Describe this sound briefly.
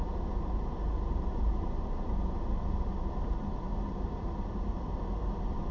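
Steady low rumble of a car's engine and tyres heard from inside the cabin while driving in slow traffic.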